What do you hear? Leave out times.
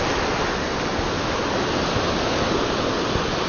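Surf breaking and washing through the shallows, a steady rush of water.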